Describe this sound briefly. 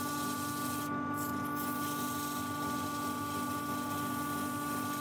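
Wood lathe running while the spinning cherry bowl is sanded: a steady hiss of abrasive on the wood over the lathe motor's steady whine.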